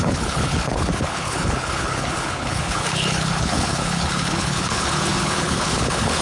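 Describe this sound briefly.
Motorcycles riding along a brick-paved road: engines running steadily, with wind noise on the microphone and tyre rattle over the paving.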